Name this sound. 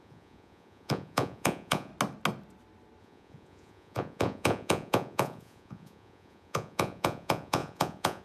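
mallet and gouge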